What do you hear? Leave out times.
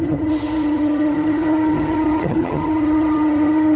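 Putzmeister concrete pump running empty for a test.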